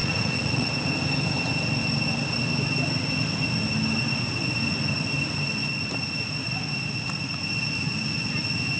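Outdoor ambience: a steady high-pitched insect drone over a low, even rumble.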